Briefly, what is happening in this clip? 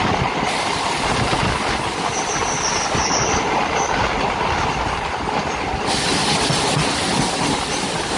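Indian Railways passenger train running along the track, heard from aboard a coach: a steady rumble of wheels on the rails with scattered rail-joint clicks.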